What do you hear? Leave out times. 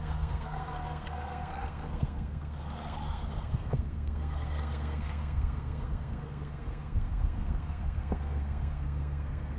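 A steady low engine-like hum, with a fainter whine rising and falling in pitch and a few sharp clicks. The whine and clicks fit a radio-controlled rock crawler's brushless motor and tires working up bare rock.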